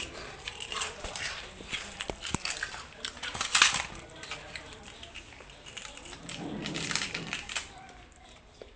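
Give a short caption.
Kittens crunching and chewing pieces of Kurkure, a crisp corn-puff snack.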